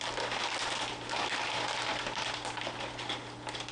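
Close-up crunchy chewing of a chip topped with ceviche: a run of irregular crackles, fading somewhat toward the end.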